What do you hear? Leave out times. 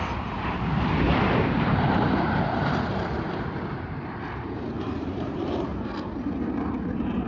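Jet engines of Blue Angels F/A-18 Super Hornets flying over.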